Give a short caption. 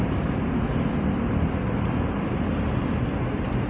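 Steady low rumbling room noise in a large hall, with no clear single event.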